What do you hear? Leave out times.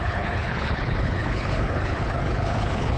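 Racing engines running on a circuit over a steady low rumble, their pitch rising and falling slowly as they accelerate, brake and pass.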